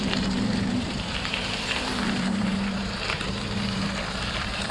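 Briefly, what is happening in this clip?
Wind and road noise on a chest-mounted action camera during a bicycle ride.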